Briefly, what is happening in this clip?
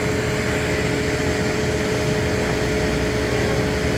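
Steady hum inside a stopped car: the engine idling and the air-conditioning fan running.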